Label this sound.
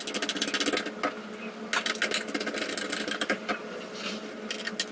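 screwdriver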